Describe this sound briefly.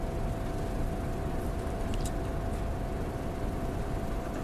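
Steady room noise with a constant low hum running under it, broken by a few short, sharp clicks.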